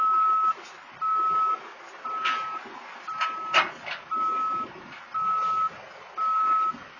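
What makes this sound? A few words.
backup alarm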